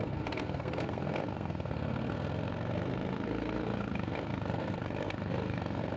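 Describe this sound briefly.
Honda Shadow 600's V-twin engine running through its stock, heat-wrapped exhaust.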